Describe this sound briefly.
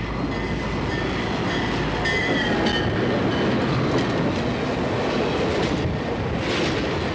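Two EMD F40PH diesel locomotives rumble in on an Amtrak passenger train.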